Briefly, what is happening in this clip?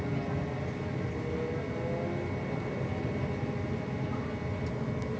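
MAZ-203T trolleybus running, heard from inside the passenger cabin: a steady high whine over road and body noise.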